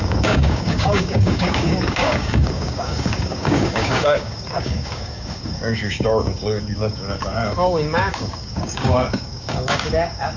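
A four-wheeler ATV being rolled off an enclosed trailer's ramp with its engine off: a couple of sharp knocks and thumps, the loudest about half a second and two and a half seconds in. There is faint talk, and a steady high insect buzz runs underneath.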